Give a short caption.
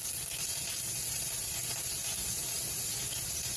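Sliced shallots sizzling in hot oil in a stainless steel frying pan, with crackles and scraping as a wooden spatula stirs them.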